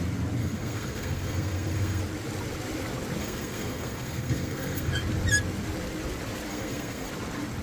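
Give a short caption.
Small outboard motor running steadily on a boat under way, with wind and water noise.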